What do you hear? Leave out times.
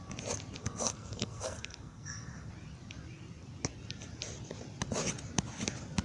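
Distant birds calling, among scattered sharp clicks and taps of handling, over a faint low rumble.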